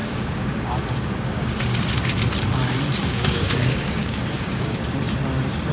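Steady low rumble of a passenger train running along the track, heard from inside the carriage, with a few faint ticks.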